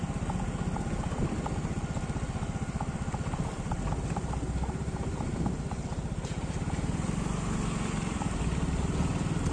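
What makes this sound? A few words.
vehicle engine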